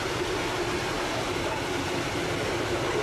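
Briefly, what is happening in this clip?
Freight train passing close by.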